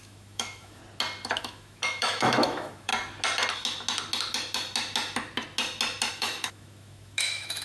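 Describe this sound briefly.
Metal teaspoon stirring sauce in a small ceramic dish, clinking and scraping against the sides.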